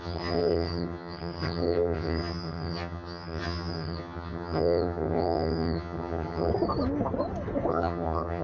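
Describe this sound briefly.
Domestic pigeons cooing in low, wavering calls.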